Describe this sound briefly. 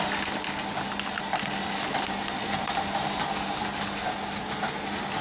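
Märklin H0 model freight train's metal wheels rolling and clicking over the rail joints of stamped-steel M-track, fading as the train runs away into the distance, over a steady low hum.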